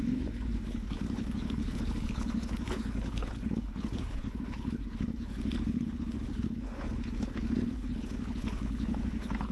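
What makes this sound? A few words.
motorcycle engine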